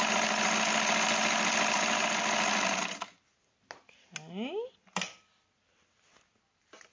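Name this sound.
sewing machine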